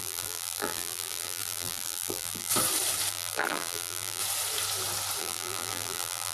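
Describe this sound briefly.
Onion and ground-spice masala sizzling as it fries in a stainless steel pot, stirred and scraped with a wooden spoon.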